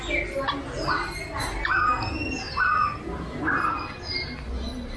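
Baby monkey giving a few short, high squeaky calls, about four, spaced roughly a second apart.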